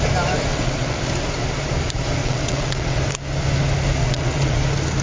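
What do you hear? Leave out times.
Tour coach's engine and road noise heard from inside the cabin: a steady low drone.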